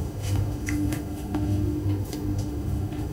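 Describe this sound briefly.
Close-up chewing of egg.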